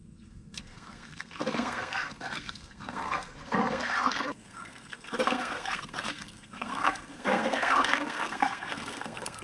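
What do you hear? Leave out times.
Goat head pieces, onion and spices sizzling in a cooking pot.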